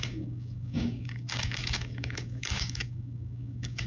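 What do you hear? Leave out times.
Rubik's cube being twisted by hand: quick clusters of plastic clicks and rasps as the layers turn.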